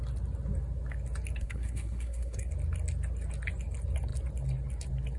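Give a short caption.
Cats eating shredded chicken from plates, with soft chewing under a steady low rumble.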